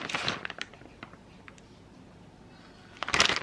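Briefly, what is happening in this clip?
Plastic packaging crinkling and rustling as it is handled.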